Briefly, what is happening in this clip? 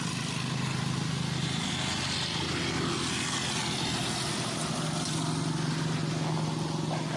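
A steady low motor hum with a faint hiss of outdoor noise.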